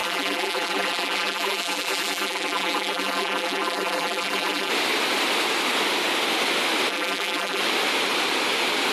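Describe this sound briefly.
The Saale river in flood pouring over a weir: a loud, steady rush of churning water.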